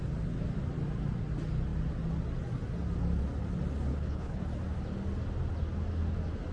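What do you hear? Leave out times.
Street traffic below the rooftop: a steady hum of vehicle engines.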